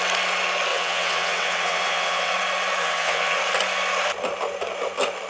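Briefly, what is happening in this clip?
Electric hand mixer whipping egg whites in a glass bowl, the motor running steadily with a constant hum under the whir of the beaters; at this early stage the whites are only beginning to firm up.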